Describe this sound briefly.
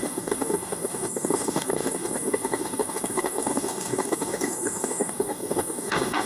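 Gas camp stove burning under a lidded pot of steaming buns: a steady hiss.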